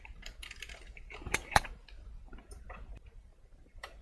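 Scattered clicks and light rustling of a display cable's plug being handled and pushed into a desktop PC's rear video port, with one sharp click a little under two seconds in.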